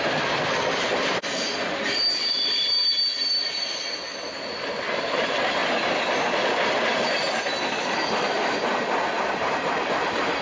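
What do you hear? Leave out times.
Freight cars, tank cars among them, rolling past at close range: a steady loud rumble and rattle of steel wheels on rail.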